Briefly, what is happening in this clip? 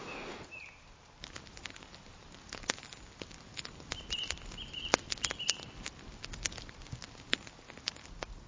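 In wet woodland, sharp irregular taps of water dripping onto leaves and ground, with a small bird chirping in short runs a few times.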